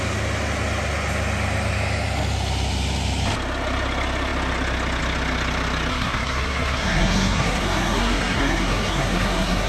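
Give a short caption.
Diesel engines of an LKT 81 forestry skidder and a Zetor tractor running steadily while the skidder tows the tractor.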